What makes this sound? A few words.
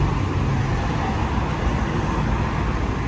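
traffic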